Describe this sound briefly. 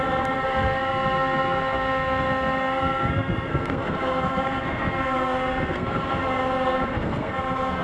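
RC plane's motor and propeller running at steady cruise throttle, a constant high whine, with wind rushing over the wing-mounted camera's microphone.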